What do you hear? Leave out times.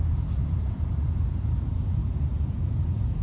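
Shinkansen bullet train heard from inside the passenger cabin while it runs at high speed: a steady, heavy rumble.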